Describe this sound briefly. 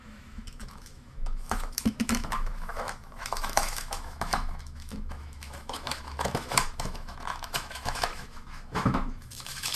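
Plastic wrap being torn and crinkled as a sealed hockey card box is opened by hand.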